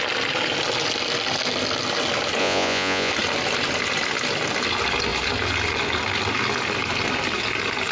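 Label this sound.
running water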